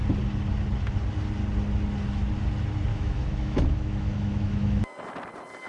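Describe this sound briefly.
Ram pickup truck idling steadily.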